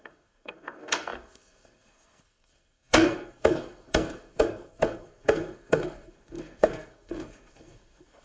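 One knock, then a steady run of about a dozen sharp metallic knocks, a little over two a second, each with a short ring, as a 32 mm wrench works a motorcycle's rear axle nut loose.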